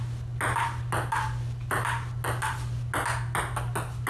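Table tennis rally: the ball clicking sharply off the table and the paddles in a quick, even back-and-forth, about three to four ticks a second, often in close pairs of bounce and hit. A steady low hum runs underneath.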